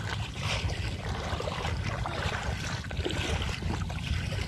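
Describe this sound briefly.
Wind buffeting the microphone.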